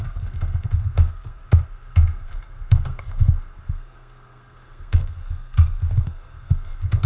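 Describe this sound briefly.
Typing on a computer keyboard.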